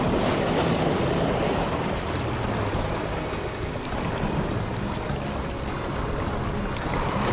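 Sea waves washing against shoreline rocks, swelling near the start and again near the end, with wind buffeting the microphone.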